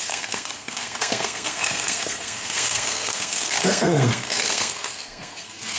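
Greaseproof paper crinkling and rustling as baked crumble topping is tipped off a metal baking tray onto a plate, with many small clicks. About three and a half seconds in there is a short vocal sound from a person that falls in pitch.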